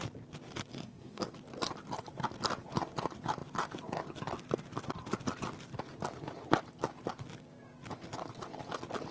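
Chewing and crunching on chunks of fresh beetroot: a run of irregular crisp crunches and clicks, with a short pause near the end.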